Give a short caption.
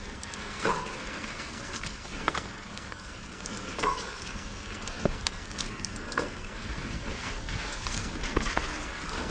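Specialized Stumpjumper Evo Pro mountain bike ridden along a dirt trail.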